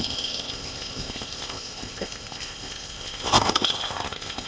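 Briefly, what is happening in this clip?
Wild boar and piglets foraging: faint grunts early on.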